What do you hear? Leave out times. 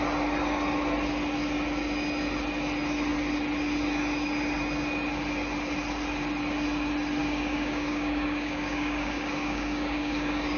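A 22 kW single-shaft multi-rip circular saw machine runs steadily with a constant hum under a hiss while it rips a stack of thin HDF sheets into strips.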